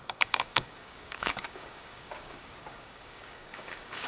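A run of light clicks and taps from a deck of playing cards being picked up and handled on a tabletop, most of them in the first second, with a few more about one and a half seconds in.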